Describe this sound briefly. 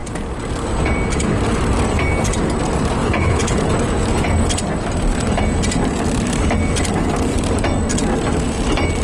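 Ice lolly flow-wrap packing machine running.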